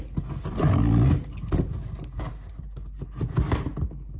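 Cardboard shipping box being cut and pried open with a snap-off utility knife, the flaps scraping and tearing. There is a loud rough scrape about half a second in and a few sharp clicks.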